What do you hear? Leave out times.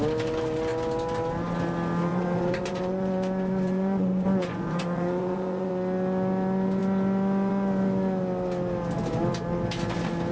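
Rally car engine heard from inside the cabin, revving hard at speed on gravel, its pitch climbing and dropping back several times with gear changes and lifts off the throttle. Gravel ticks and rattles against the car throughout.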